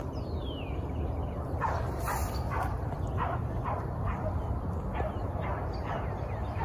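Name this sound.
beagle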